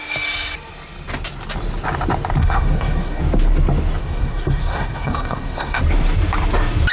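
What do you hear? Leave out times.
Woodworking power tools working pine boards.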